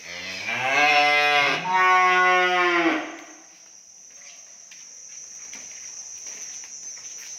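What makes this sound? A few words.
cow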